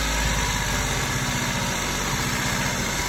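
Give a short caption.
Citroën C1's three-cylinder petrol engine running at a held fast idle, with a steady vibration. Its note changes several times as single ignition coils are unplugged to drop one cylinder at a time, a test to find which cylinder is misfiring.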